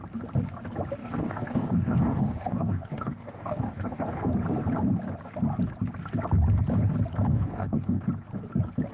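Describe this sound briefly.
Lake water splashing and sloshing close to a kayak-mounted microphone as kayaks are paddled, with wind buffeting the microphone. The sound is a continuous, irregular rush with no steady rhythm.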